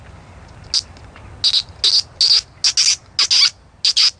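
Hunter's squeak call, made by sucking air in through the lips or against a wet finger, used to call rabbits out of their holes. About ten short, high squeaks in quick succession, some in pairs, starting about a second in.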